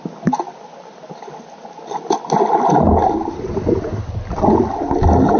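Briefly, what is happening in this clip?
Splashing and gurgling water heard from underwater as a bass strikes a Whopper Plopper topwater lure at the surface.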